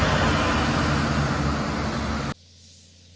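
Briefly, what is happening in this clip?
Diesel tipper trucks with dog trailers driving past on a highway.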